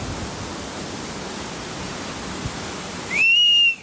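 Mountain stream rushing steadily. Near the end a short, loud whistle rises, holds and falls, and the rushing water drops away at the same moment.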